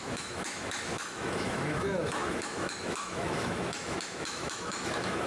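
A hammer strikes a chisel set in the cut slot of a seized front sprocket nut, working to split and free it: sharp metal-on-metal blows with a ringing tone, about four a second, in three runs with short pauses between them.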